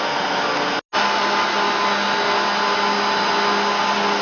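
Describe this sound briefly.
Electric multiple-unit trains running through a station: a West Midlands Railway Class 323 moving along the platform.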